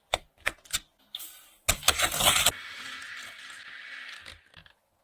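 A few light clinks of a spoon against a glass bowl. About two seconds in, an electric hand mixer starts whipping egg batter in a metal bowl and runs steadily until it stops shortly before the end.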